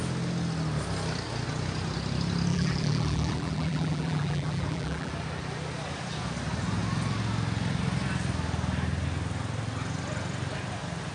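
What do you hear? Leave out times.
Busy city street ambience: motor traffic running past and the chatter of a crowd of pedestrians, steady throughout.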